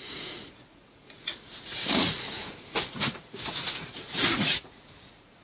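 Rustling, rubbing and scraping handling noises in a few short bursts. The loudest comes a little after two seconds and a longer one follows near the end.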